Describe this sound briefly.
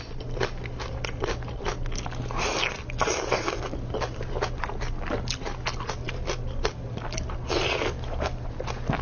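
Close-miked eating: bites, crunches and wet chewing of lettuce leaves and braised pork, as many irregular crunching clicks.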